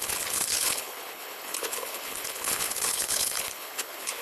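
Paper wrappers being torn and peeled off small handmade watercolour pans, crinkling and tearing in short spells.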